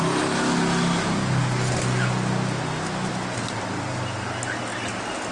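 A low engine-like hum, loudest at the start and fading away over about five seconds. A few faint budgerigar chirps and sharp beak clicks are heard over it.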